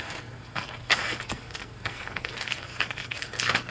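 Thin plastic bags crinkling irregularly as bagged hair bows are handled, with the sharpest crackles at the start and about a second in.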